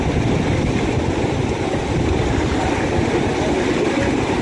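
Sea surf washing in over shore rocks: a steady rushing wash of breaking waves and foam.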